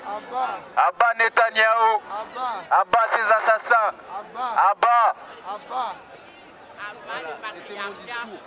Soundscapes > Urban
Manifestation in Brussels / A bat paul kagame
13 th of February 2025, Brussels : national manifestation / demonstration for public services and purchasing power 13 février 2025, Bruxelles : manifestation / grève nationale pour les services publics et le pouvoir d'achat Recorded with Microphone = Sanken CMS-50 (MS) decoded in STEREO Recorder = Sound Devices MixPre 3 I REF = 25_02_13_12_46